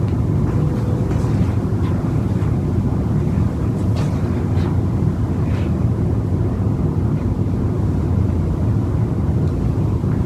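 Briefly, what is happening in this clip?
Steady low background rumble with no clear source.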